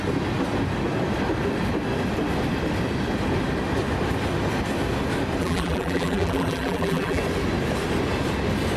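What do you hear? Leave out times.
Freight train cars rolling past, steel wheels clattering steadily over the rails.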